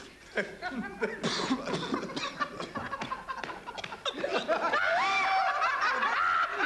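People laughing and chuckling, several voices overlapping in short, uneven bursts.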